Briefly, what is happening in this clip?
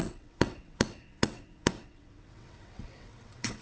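Ball-peen hammer tapping a steel ball bearing down onto a dead center's shaft, each strike a sharp metallic knock with a short ring.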